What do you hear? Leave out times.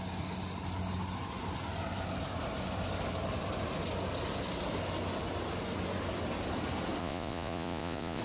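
Kubota DC-70 Plus combine harvester running steadily as it harvests standing corn: a steady, loud hum of its diesel engine and working machinery.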